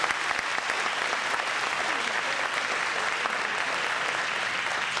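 Audience applauding: many hands clapping in a steady, dense patter that dies away near the end.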